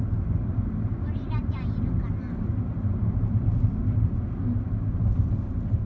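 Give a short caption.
Steady low rumble of a moving car, engine and road noise heard from inside the cabin.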